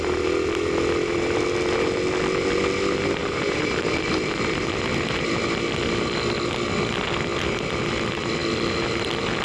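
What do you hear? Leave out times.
Motorcycle engine running at road speed, its note rising and falling gently with the throttle, over a steady rush of wind.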